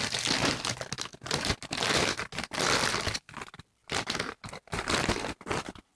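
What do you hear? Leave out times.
Plastic mailing bag crinkling and tearing in irregular bursts, with short pauses, as it is opened by hand.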